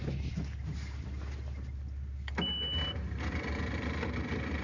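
Mercury 60/40 jet outboard: a steady low hum, then a click and a short, steady high beep about two seconds in. After the beep the engine runs louder.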